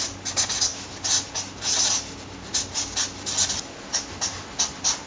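Marker pen writing on a grid-paper flip chart: a string of short, faint strokes with brief pauses between them.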